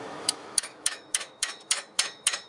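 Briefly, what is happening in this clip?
Sharp metal-on-metal taps as a steel cross pin is driven into a Hi-Lift jack's running gear.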